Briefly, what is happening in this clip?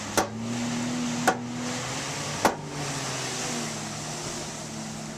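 Sea-Doo RXP-X personal watercraft's supercharged four-stroke engine running under throttle as the craft pulls away, with the hiss of water spray and wake.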